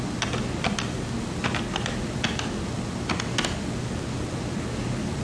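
Buttons on an antique-style desk telephone pressed one after another to dial a number: about ten short, light clicks in uneven pairs over some three seconds, with no dial tones.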